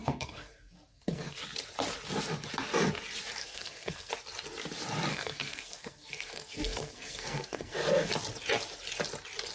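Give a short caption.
Utensil stirring a thick, wet marinade of yogurt, oil and spice paste in a pot, with irregular wet noise and small clicks and knocks against the pot.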